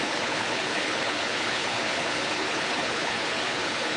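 Steady, even rush of blowing air that does not change in level.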